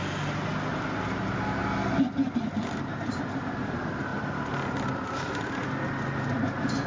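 Orion V CNG transit bus running, a steady engine drone under a whine that slowly rises and falls in pitch. A short rattle about two seconds in.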